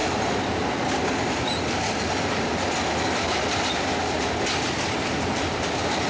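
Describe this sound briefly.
A New York City subway J train, an R179 car, running steadily along elevated track, heard from inside the car: a continuous, even noise of wheels on rail and running gear.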